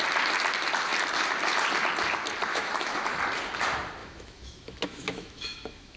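Audience applauding, the clapping dying away about three and a half seconds in; a few scattered knocks follow.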